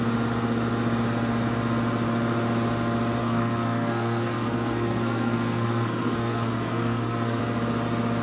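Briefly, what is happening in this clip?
Steady hum of a hydraulic metal baler line running, with several fixed tones held throughout.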